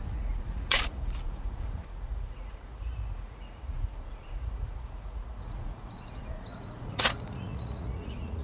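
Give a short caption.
Outdoor ambience of a low wind rumble and faint bird chirps.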